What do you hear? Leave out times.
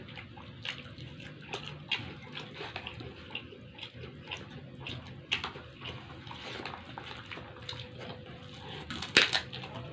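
Close-up hand-eating sounds: fingers mixing and scooping rice in brown paper wrappers, with wet chewing and mouth sounds and a steady patter of small paper crackles.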